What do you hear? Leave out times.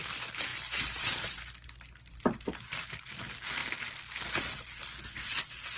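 Plastic bubble wrap crinkling as it is unwrapped from a small glass bottle by hand, with a few sharp clicks among the crackle.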